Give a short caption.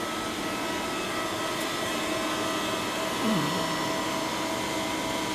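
Steady hum and whir of running machinery in a factory hall.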